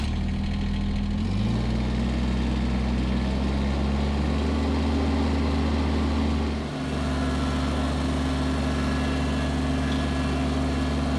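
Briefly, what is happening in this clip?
A Kubota compact tractor's three-cylinder diesel engine is started on the key.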